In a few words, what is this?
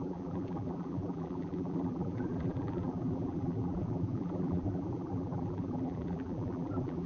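car interior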